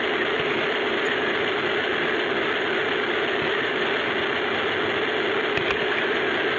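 1:16 scale radio-controlled Tiger I tank driving, heard close from its own hull: steady drivetrain and track noise with a faint whine that drifts in pitch.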